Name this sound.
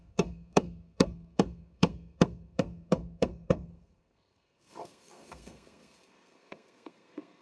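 wood chopping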